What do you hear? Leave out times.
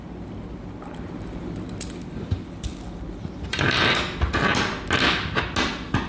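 Hands handling small fingerboard parts and paper on a tabletop: scattered light clicks and taps with short bursts of paper rustling.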